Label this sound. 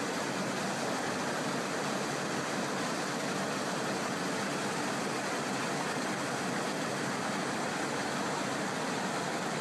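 river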